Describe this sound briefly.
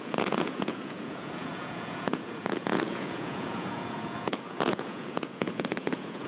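Fireworks display: aerial shells bursting with a dense, irregular run of bangs and crackles.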